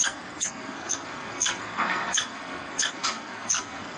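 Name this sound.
squirrel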